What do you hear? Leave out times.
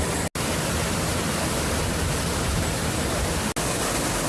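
Waterfalls pouring into rock pools: a steady rush of falling water that shifts in tone abruptly several times as it cuts from one fall to another.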